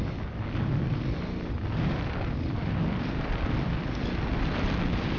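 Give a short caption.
Loud, continuous wind buffeting on the microphone over the running engine of a vehicle driven along a sandy desert dirt track, with many small knocks and crackles throughout.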